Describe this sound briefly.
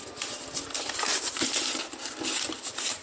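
A sheet of paper being folded and creased by hand into a paper airplane: irregular crisp rustling and crinkling, with short sharp clicks as the creases are pressed down.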